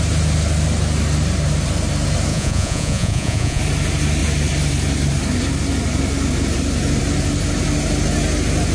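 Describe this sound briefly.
A tractor-driven wheat thresher running steadily.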